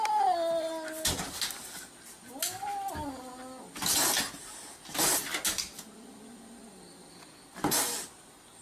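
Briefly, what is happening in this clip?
Cat yowling in three drawn-out, wavering wails and hissing in about six short, sharp bursts: an angry defensive threat at a dog.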